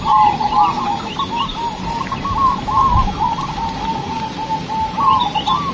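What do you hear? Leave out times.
Many caged zebra doves (perkutut) cooing together, their coo phrases overlapping and following one another with only short gaps.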